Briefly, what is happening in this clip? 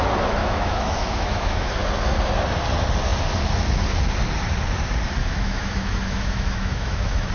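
Steady rush of wind and road noise on a bicycle-mounted action camera riding through city traffic, with cars and a bus nearby.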